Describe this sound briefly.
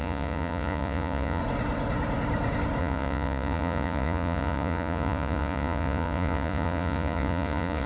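Class 47 diesel locomotive's Sulzer V12 engine working hard as it pulls a train of Mark 3 coaches away.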